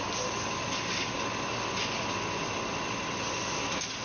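Loud, steady din of a crowded street: a dense wash of noise with a faint steady tone running through it and a few sharp clicks, the sharpest about four seconds in.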